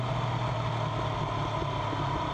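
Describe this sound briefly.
Aprilia Tuono V4R's V4 engine running under way, heard from the rider's seat with wind rush.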